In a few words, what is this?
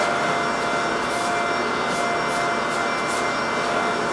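vacuum cleaner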